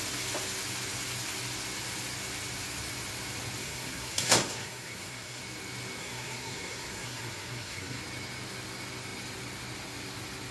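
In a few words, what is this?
machine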